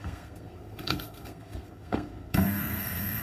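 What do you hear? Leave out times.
Kitchen knife slicing garlic cloves on a wooden cutting board: a handful of sharp knocks of the blade on the board.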